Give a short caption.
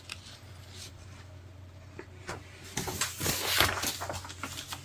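Packaging being handled: intermittent rustling and crinkling of plastic or paper, with scattered sharp clicks and knocks, over a steady low hum.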